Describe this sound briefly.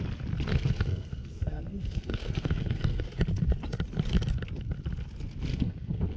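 Electric mountain bike ridden fast down a rough dirt trail: wind buffeting the microphone, with tyre noise and constant rattling and knocks from the bike over bumps.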